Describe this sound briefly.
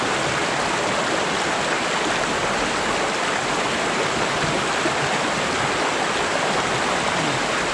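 Steady rush of a fast-flowing, rocky mountain stream, water running over boulders in shallow rapids.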